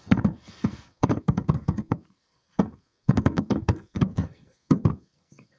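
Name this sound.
knocking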